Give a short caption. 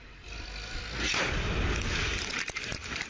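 A large explosion close by.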